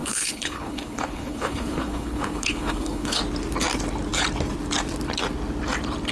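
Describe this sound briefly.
Two people chewing and biting food, with many short crunches and clicks of fingers and a spoon against plates, over a steady low hum.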